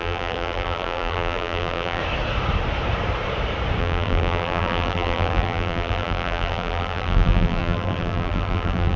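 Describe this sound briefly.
An Airbus A380's four Rolls-Royce Trent 900 turbofans at takeoff thrust as the jet rolls down the runway.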